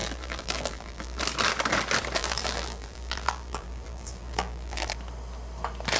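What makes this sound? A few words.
kitchen faucet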